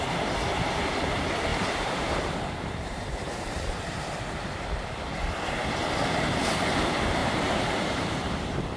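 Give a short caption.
Sea waves breaking and washing over a rocky shore.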